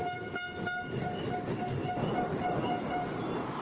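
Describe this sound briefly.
A horn sounds a held note.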